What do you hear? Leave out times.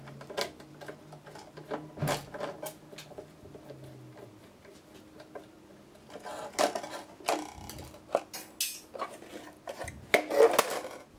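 Screwdriver undoing screws in an automotive engine control module's metal case and circuit board on a steel workbench: scattered metallic clicks and clinks.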